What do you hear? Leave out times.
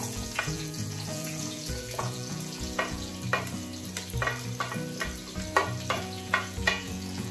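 Sliced onions sizzling in hot oil in a cooking pot as they are scraped in and stirred with a wooden spatula.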